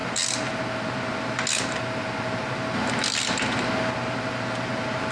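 Hand ratchet clicking in three short bursts as the transmission pan bolts are snugged up, over a faint steady hum.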